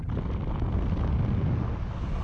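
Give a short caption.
Wind rushing over an action camera's microphone in paraglider flight.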